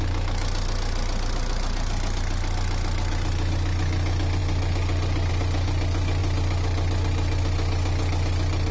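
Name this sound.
boat engine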